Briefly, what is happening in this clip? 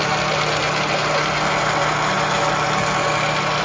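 JET metal lathe running with a steady motor hum and gear whir.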